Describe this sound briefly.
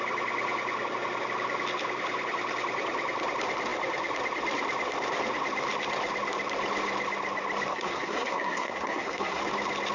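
A car driving on a snow-covered road, heard from inside the cabin: a steady, fast mechanical buzz of engine and running gear with a slowly wavering low hum and scattered clicks and knocks.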